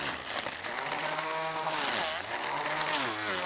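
Elecicopo 21V cordless weed eater's electric motor whirring as it cuts big weeds, its pitch sagging and recovering several times as it bogs down in the tall growth.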